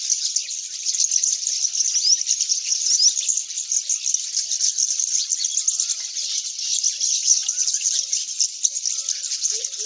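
A morning chorus of many small birds chirping densely and without a break, with short wavering whistles and low warbling calls underneath. About nine seconds in, a quick run of low repeated notes starts.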